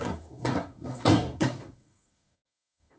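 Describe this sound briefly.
Knocks, thunks and rattles of a hot-air dryer brush and its coiled power cord being handled and set down on a tabletop box.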